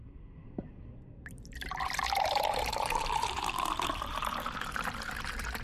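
Water poured from a pitcher into a glass, starting about one and a half seconds in, the pitch of the pour rising slightly as the glass fills. It is preceded by a few light taps.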